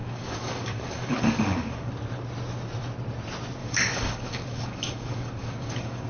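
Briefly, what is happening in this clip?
Close-miked eating of sauce-coated shrimp.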